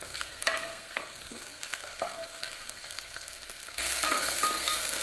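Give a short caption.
Potatoes, peas and soya chunks frying in hot ghee in a pan, with a spoon clicking and scraping against the pan as they are stirred.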